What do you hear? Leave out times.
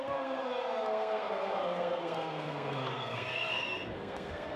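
Live ringside sound of a boxing bout in a large, echoing hall: voices shouting and calling out, with repeated sharp thumps from the ring.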